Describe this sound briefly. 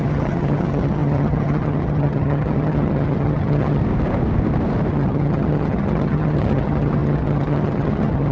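Steady rush of wind buffeting the microphone of a camera travelling along a road, with engine and road noise from traffic underneath.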